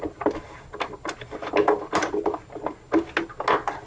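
Hard plastic proton pack shell being nudged and shifted on its mounting board, giving irregular small knocks, clicks and scrapes, with a few sharper knocks in the second half.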